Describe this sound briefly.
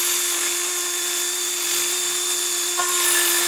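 Hand-held power drill running with a steady whine as its bit bores into a PVC pipe cap, widening the hole for an axle.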